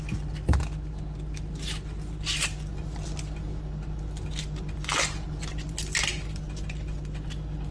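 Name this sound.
onion skin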